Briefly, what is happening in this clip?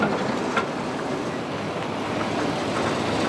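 Heavy lorry with a flatbed trailer driving slowly over a railway level crossing: diesel engine running, tyres rumbling and wheels knocking over the rails, with a few sharp clanks.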